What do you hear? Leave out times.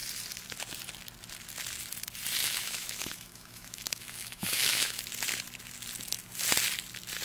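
Fingers rubbing and scratching on the ears of a binaural ear microphone, heard very close up as crinkly friction noise in irregular bursts.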